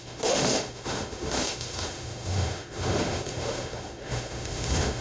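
A knife blade slicing through packing tape along the top seam of a cardboard box, scraping on the cardboard, with a short, louder crackle of tape about half a second in.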